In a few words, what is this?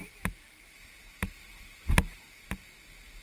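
climbing gear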